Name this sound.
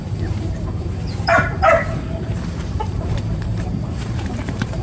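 chicken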